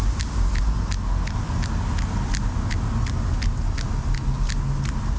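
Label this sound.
footsteps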